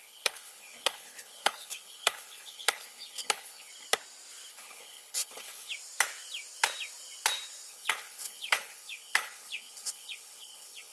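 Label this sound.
tool blows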